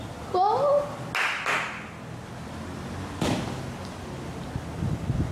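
A child's short cry, then sharp knocks: two in quick succession about a second in, and a single heavier knock with a low thud near the middle.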